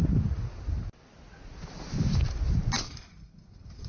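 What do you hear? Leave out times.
Wind buffeting the microphone in gusts, with a few sharp cracks through it.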